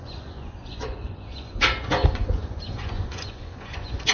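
Socket ratchet turning a bolt on a mower deck bracket: a few short bursts of sharp metallic clicking, loudest about two seconds in and again near the end, over a low steady rumble.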